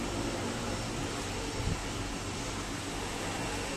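Steady mechanical hum and hiss of ventilation, level throughout, with one soft low thump about two seconds in.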